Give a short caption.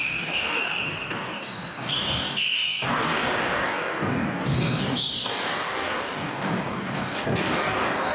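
Squash rally: the ball struck by rackets and smacking off the walls several times, with many short high squeaks of court shoes on the wooden floor.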